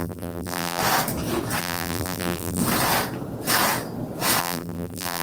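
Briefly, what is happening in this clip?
A pet brush stroking through a Jindo dog's coat.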